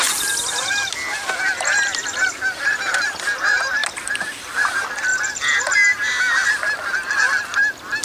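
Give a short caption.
A flock of geese honking as it flies over, many overlapping calls one after another.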